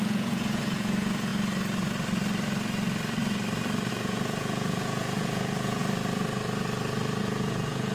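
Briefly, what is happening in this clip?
A 6 hp outboard motor on a small inflatable running steadily at low speed, a constant drone.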